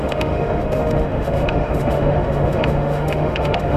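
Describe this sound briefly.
Side-by-side UTV engine running steadily while driving on a dirt trail, with tyre and gravel noise.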